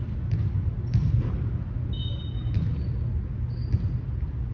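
Volleyball match in a gym: several sharp ball hits and bounces, roughly a second apart, with a few brief sneaker squeaks on the court over a steady low rumble of the hall.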